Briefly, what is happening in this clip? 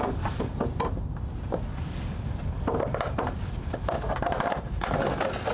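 Toyota Sequoia side running board being worked off its mounting brackets by hand: a run of knocks, clanks and scraping clatter as it comes free and is set on the pavement, over a steady low rumble.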